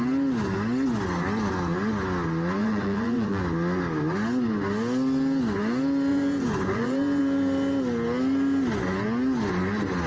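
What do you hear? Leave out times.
Snowmobile engine revving up and down over and over as the rider works the throttle through deep powder.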